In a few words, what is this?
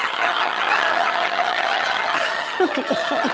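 audience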